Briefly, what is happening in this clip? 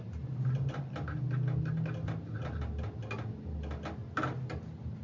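Kitchen clatter: a metal spatula and cookware knocking and scraping.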